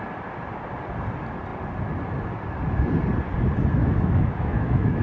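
An Antonov An-124's four D-18T turbofan engines running. A steady high whine sits over a broad rumble, and the rumble grows louder about halfway through.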